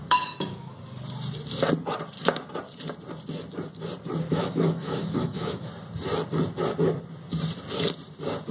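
Stone grinding stone (nora) rubbed and knocked back and forth on a flat stone slab (shil), crushing wet green chillies, ginger and powdered spices into a paste, in quick repeated scraping strokes that stop near the end. A single ringing metal clink comes about half a second in.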